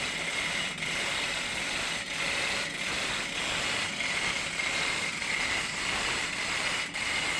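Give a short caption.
Steady, loud running noise of engine-room machinery, with a high whine and a lower hum held throughout.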